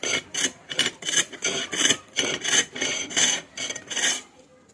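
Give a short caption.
Chisel cutting a spinning wooden masher handle on a bow lathe.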